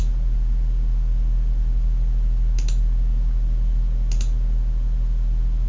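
A few computer mouse clicks, sharp and spaced a second or more apart, with a double click about two and a half seconds in. Under them runs a steady low electrical hum.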